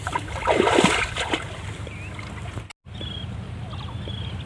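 Shallow muddy water sloshing and trickling as hands grope about under the surface, with a few soft splashy swishes in the first second and a half. The sound drops out for an instant about three seconds in, and after that the water is quieter, with a couple of faint short chirps.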